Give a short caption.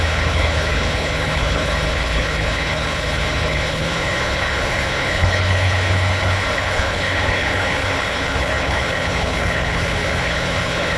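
Paramotor engine running steadily in powered paraglider flight.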